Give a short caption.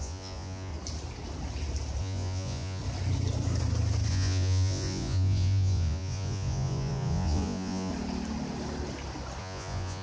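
Steady monsoon rain falling on floodwater and garden plants: an even hiss with a patter of drops and dripping.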